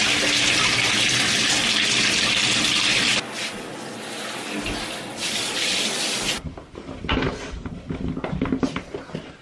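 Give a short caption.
Handheld shower head spraying water into a bathtub to rinse it.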